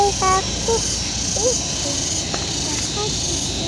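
Steady high-pitched drone of insects, with a few brief voice sounds scattered through.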